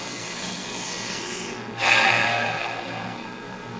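A man breathing: a long breath drawn in for about two seconds, then a louder breath let out that fades over about a second, like a sigh while stretching back.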